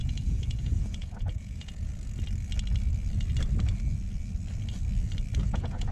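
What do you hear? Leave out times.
Mountain bike riding down a dirt singletrack: the rear hub's freehub ticks in rapid runs as the rider coasts, with chain and frame rattle over the bumps. A heavy low rumble of wind and trail vibration on the handlebar camera is the loudest part.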